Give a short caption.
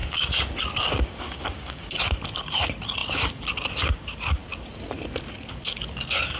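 A person biting and chewing chunks of packed shaved ice, made from a frozen bottle of water, close up: a steady run of small crunches and crackles.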